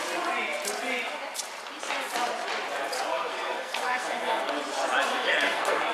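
Players' voices chattering in an echoing gym, with a few sharp slaps of volleyballs being hit or bouncing on the floor.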